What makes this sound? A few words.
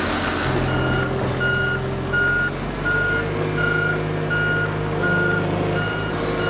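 travel lift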